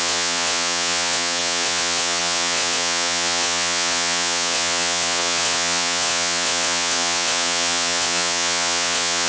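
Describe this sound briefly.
Water rushing steadily from a tall waterfall and the rocky stream below it: an even, unbroken hiss that does not change.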